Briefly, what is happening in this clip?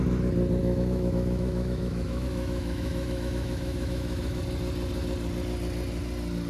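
A 2022 Honda CBR600RR's inline-four engine idling steadily through a cat-deleted exhaust, running on a flash-tuned ECU and K&N air filter.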